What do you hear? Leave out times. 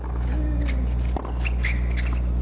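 Tennis rally on a clay court.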